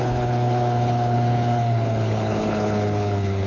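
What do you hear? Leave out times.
1951 Evinrude Fleetwin 7.5 hp two-cylinder two-stroke outboard running steadily at speed.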